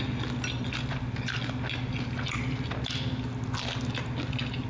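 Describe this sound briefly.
Eating crispy fried chicken wings: scattered small crunches and clicks of biting and chewing.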